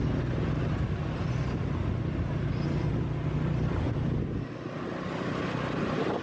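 Street traffic of motor scooters heard from a moving vehicle, with a strong low engine drone that drops away about four seconds in.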